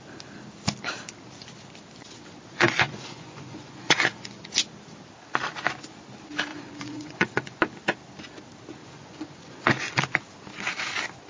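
Metal parts of a homemade gas torch clicking and tapping together as they are handled and fitted: scattered sharp clicks, the loudest pair about two and a half seconds in and another about nine and a half seconds in, with a brief rustle near the end.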